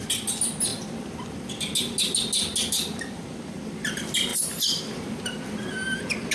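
Macaques squeaking: quick runs of short, high-pitched squeaks, with one louder, shrill squeal that sweeps up and back down about four and a half seconds in, and a few faint chirps near the end.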